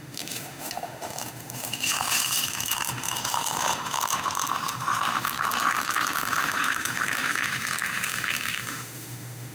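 Hot water poured in a steady stream into a ceramic mug over a tea bag, starting about two seconds in and stopping near the end, its pitch rising as the mug fills.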